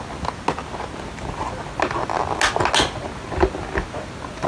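Light handling noises from a plastic toy and its packaging: scattered faint clicks and taps, with two sharper clicks close together about two and a half seconds in.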